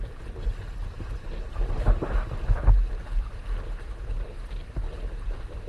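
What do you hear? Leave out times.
Wind buffeting the microphone over water rushing and splashing along the rotomolded polyethylene hulls of a Hobie Tandem Island trimaran sailing in gusty wind.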